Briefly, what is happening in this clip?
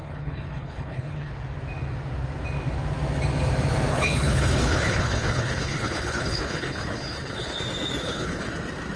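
Metra commuter train passing close by.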